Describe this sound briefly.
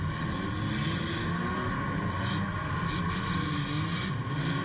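Several banger race car engines running and revving at once, their pitches rising and falling against each other, with a few knocks from cars making contact.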